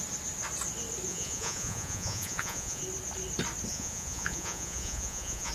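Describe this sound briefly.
Crickets trilling steadily in one high, continuous tone. Scattered soft clicks and taps come over it, from fingers mixing rice and curry on a steel plate.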